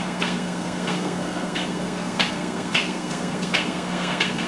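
Irregular light clicks, about two a second, as long tweezers pick and pull moss packing out of a small clear shipping vial, over a steady low hum.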